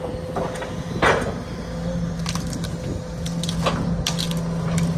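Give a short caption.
Excavator engine and hydraulics running while an MDE Scorpion S1600 grab crushes and breaks demolition debris. Sharp cracks and crashes come in clusters.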